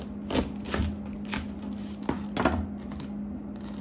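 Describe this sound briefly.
Kitchen knife cutting a small watermelon on a plastic cutting board.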